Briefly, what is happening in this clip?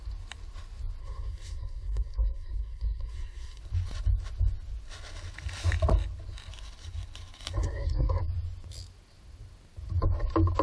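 Hands working among engine-bay parts: irregular scraping, rustling and clicking of plastic and rubber parts such as the wiring harness and hoses, over a low rumble.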